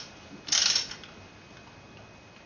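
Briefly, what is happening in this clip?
Socket ratchet wrench clicking as it is swung back and forth to tighten a bolt. It comes in five short rasping bursts.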